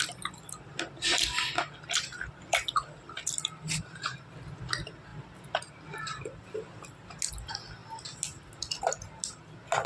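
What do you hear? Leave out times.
Slate pencils being bitten and chewed.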